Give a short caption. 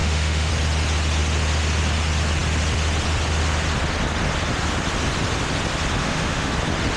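Single-engine propeller plane on its takeoff roll and climb-out, heard from a camera mounted on the wing.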